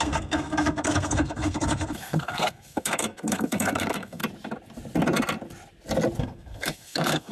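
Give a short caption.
Hands-on installation handling of a power inverter: irregular clicks, knocks and metallic clinks as battery-cable terminals are fitted to its posts and parts are set down and tightened.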